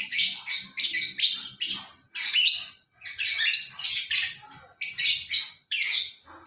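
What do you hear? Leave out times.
Lovebirds chattering in long, shrill runs of rapid chirps and screeches.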